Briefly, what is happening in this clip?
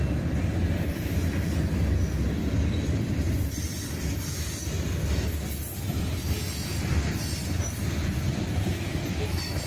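Freight cars rolling past at close range: a steady heavy rumble of steel wheels on the rails, with repeated clicks as the wheels cross rail joints and occasional short high wheel squeals.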